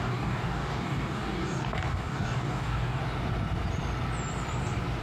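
Outdoor ambience: a steady low hum with a short click about two seconds in.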